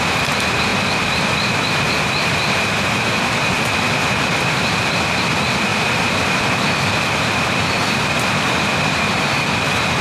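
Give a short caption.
Night-time jungle ambience: insects chirring steadily, one continuous high-pitched drone with pulsing trills above it, over an even background hiss. A few faint crackles from a small campfire.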